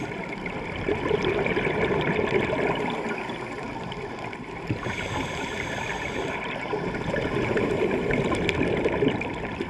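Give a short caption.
Scuba diver breathing through a regulator, heard underwater.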